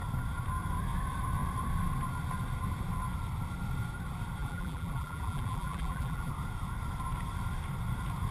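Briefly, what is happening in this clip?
Wind rushing over a GoPro camera mounted on the strut of a flying kite: a steady low buffeting, with a thin whistle that wavers slightly in pitch.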